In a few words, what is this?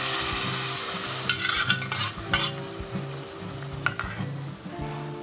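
frying food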